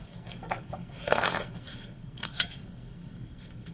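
Soft rustling and crinkling of a picture book's paper pages being handled as a page is taken to be turned, with one rustle about a second in and a sharp crisp crackle near the middle.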